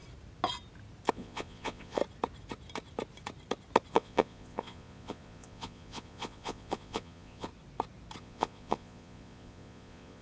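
Cleaver chopping garlic and chili on a round wooden stump cutting board: sharp, even knocks about three a second, stopping about eight and a half seconds in.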